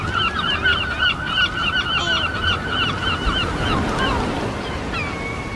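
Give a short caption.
Gulls calling.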